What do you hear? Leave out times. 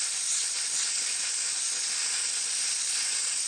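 Handheld plasma cutter slicing through 3/16-inch steel plate: a steady hiss from the cutting arc and air jet.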